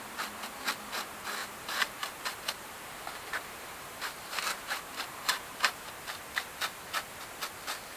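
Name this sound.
paintbrush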